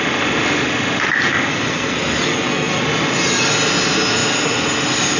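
Small plastic injection moulding machine running with a steady hum, a short click a little over half a second in, and a hiss that comes in just past halfway.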